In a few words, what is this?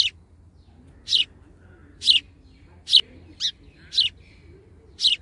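bird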